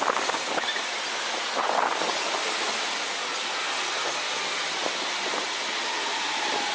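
Shanghai Maglev train running along its elevated guideway: a steady rushing noise, with a faint whine that slowly falls in pitch coming in near the end.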